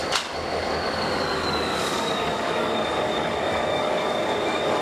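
Diesel locomotive running and easing away from the coaches after being uncoupled, with a steady high-pitched squeal over the engine noise. Two sharp metallic clicks come right at the start.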